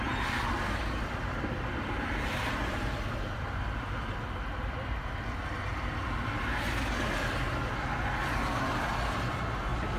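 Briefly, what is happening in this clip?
Road traffic passing close by: a steady wash of car and truck tyre and engine noise, swelling as single vehicles go past now and then.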